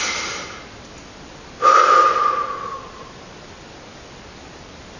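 A woman taking a deep breath: an audible breath in at the start, then a loud breath out about two seconds in that fades away over a little more than a second.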